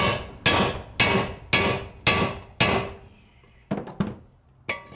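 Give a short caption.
Hammer striking a socket used as a drift to drive the front shaft seal and bearing out of an NP208 transfer case half.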